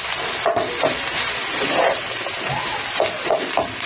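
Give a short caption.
Fried rice sizzling in a nonstick pan while a wooden spatula stirs and tosses it, with runs of quick knocks and scrapes of the spatula against the pan over a steady sizzle.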